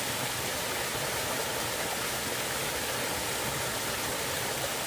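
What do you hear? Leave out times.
Mountain stream water rushing and splashing over rocks in a small cascade, heard from close by: a steady, even rush with no breaks.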